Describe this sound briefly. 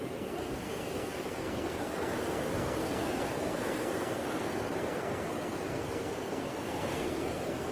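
Ocean surf breaking over and washing around rocks below a cliff: a continuous rushing wash.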